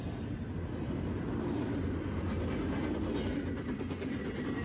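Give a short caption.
Double-stack container cars of a BNSF freight train rolling past at speed: a steady rumble of steel wheels on rail with faint high-pitched wheel squeals.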